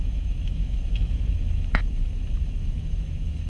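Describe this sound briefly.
Steady low rumble of a vehicle driving on a snow-covered highway, heard from inside the cabin: engine and studded snow tyres on the road surface.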